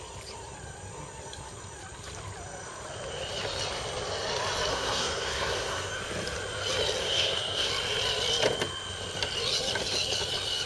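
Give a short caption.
Electric RC scale crawler trucks driving over rocks and through mud, their motors and geared drivetrains whirring and ratcheting.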